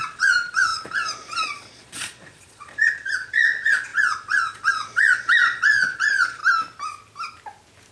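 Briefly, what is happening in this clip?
Four-week-old heeler puppies squealing.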